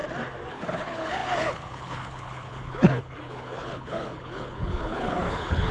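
Electric RC jet boat running across the water on a 6S LiPo pack: its motor's whine wavers up and down in pitch with the throttle over a hiss of water. About 3 s in it gives one sharp quick rev, the loudest moment.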